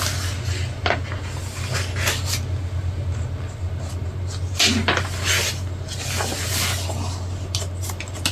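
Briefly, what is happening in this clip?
Packaging being handled: intermittent rustling and crinkling of plastic or paper, with scattered sharp clicks and knocks, over a steady low hum.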